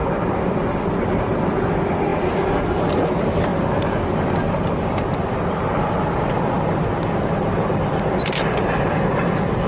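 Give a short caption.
Distant steam passenger train running along the line, heard as a steady low rumbling rush.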